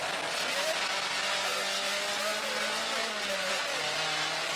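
Rally car's engine running under load on a gravel stage, heard from inside the cabin over a steady rush of tyre and road noise. The engine note rises slightly, then drops back about three-quarters of the way through.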